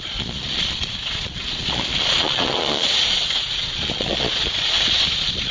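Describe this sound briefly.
Wind buffeting the microphone of a camera worn by a skier moving down a groomed slope, with the hiss of skis sliding on packed snow.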